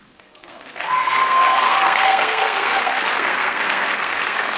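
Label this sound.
audience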